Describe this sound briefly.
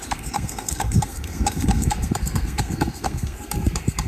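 A young animal sucking at a feeding bottle: quick, rhythmic smacking clicks with irregular low knocks and bumps.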